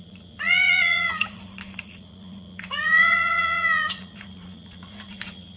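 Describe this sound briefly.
Domestic cat meowing repeatedly.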